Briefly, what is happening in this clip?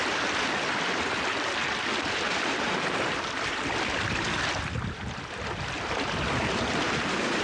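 Bow wave of the sail training schooner STS Malcolm Miller, heard from the bowsprit as the hull moves at about 4 knots in a 9-knot wind.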